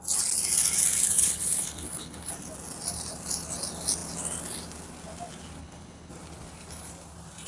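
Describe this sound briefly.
Hand-held sparklers burning with a high fizzing, crackling hiss.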